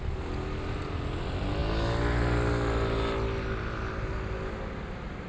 Lequn 3rd Rd., Taipei City - Environmental sounds on the street
Environmental sounds on the street, Traffic Sound
Please turn up the volume
Binaural recordings, Zoom H4n+ Soundman OKM II